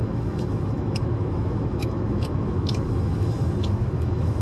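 Steady road noise inside a Honda car's cabin at highway speed, a low rumble of tyres and engine, with a few faint light clicks over it.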